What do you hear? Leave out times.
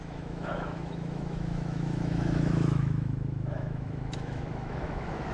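Wind and road rumble on an action camera's microphone while riding a mountain bike.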